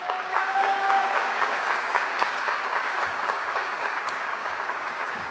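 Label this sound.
applause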